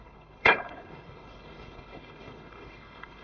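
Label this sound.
plate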